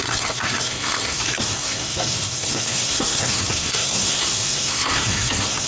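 Eggplant and onion frying in a pan: a steady sizzling hiss with scattered small crackles.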